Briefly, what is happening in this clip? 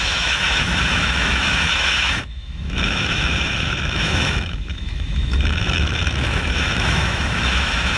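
Steady loud rush of air streaming past an aerobatic two-seat glider's canopy and the camera mounted on it in high-speed flight, with no engine.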